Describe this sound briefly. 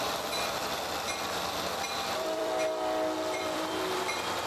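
Metro-North diesel locomotive and its train passing close, a steady loud rumble and rattle of engine and wheels, with a bell dinging repeatedly in the background.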